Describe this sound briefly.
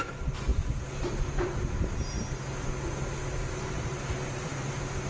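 Steady low machine hum.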